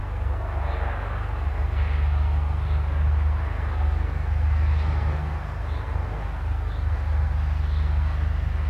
Lazy afternoon 60 km from Warsaw. Tractor, church bells, birds...